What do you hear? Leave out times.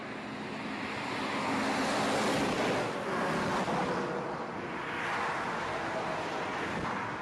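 Busy highway traffic passing close by.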